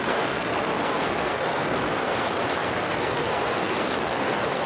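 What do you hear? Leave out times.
Steady loud rush of wind buffeting the microphone, mixed with tyres rolling on a dirt trail, as an electric mountain bike is ridden fast.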